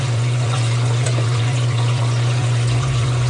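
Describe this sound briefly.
1993 Brastemp Mondial rotary top-loading washing machine filling: water pours steadily into the tub over a constant low hum, with a couple of faint knocks.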